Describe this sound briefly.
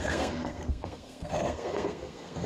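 Handling noise of fingers and a screwdriver working at a plastic Romex cable connector in a dishwasher's sheet-metal junction-box bracket.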